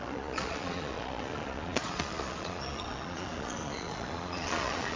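Badminton rackets striking the shuttlecock during a rally: a few sharp cracks, the loudest about two seconds in, over a steady low hum.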